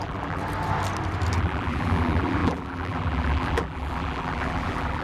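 Car door being unlatched and swung open: two sharp clacks about a second apart over a steady low hum.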